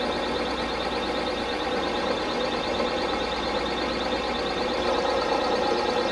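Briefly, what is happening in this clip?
Bridgeport milling machine running: a steady machine whine made of several even tones, starting and stopping abruptly.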